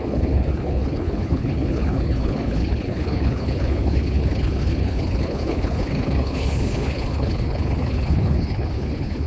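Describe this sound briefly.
City street traffic passing on the avenue.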